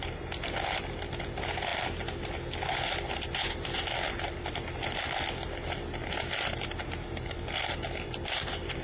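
Plastic 4x4x4 Rubik's Revenge cube being turned by hand: an irregular series of clicks and short scraping rasps as its layers are twisted one after another through an algorithm.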